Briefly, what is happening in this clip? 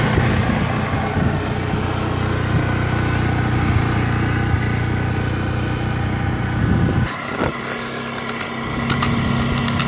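Honda CBF 150's single-cylinder four-stroke engine idling steadily after a cold start in freezing weather, with a steady low hum.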